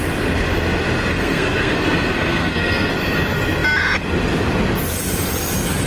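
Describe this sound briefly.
Double-stack intermodal freight train's container well cars rolling past at speed: steady rumble of steel wheels on the rails.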